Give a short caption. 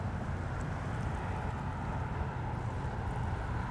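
Outboard motors of passing center-console boats running at a steady drone, with wind buffeting the microphone.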